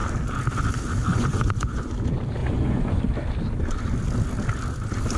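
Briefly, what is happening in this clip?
Yeti SB150 mountain bike descending a dirt flow trail at speed: wind rushing over the action camera's microphone, tyres rolling on dirt, and sharp rattles and clicks from the bike.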